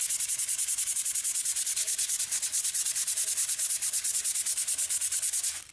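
Sandpaper rubbed by hand over cured epoxy wood filler on a wooden window sash, in quick, even back-and-forth strokes of about eight a second. The scratchy hiss stops abruptly at the very end.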